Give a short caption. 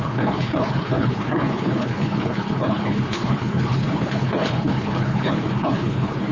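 Chopped onions and garlic sizzling in oil in a frying pan while a wooden spatula stirs them, with scattered light scrapes and taps of the spatula against the pan.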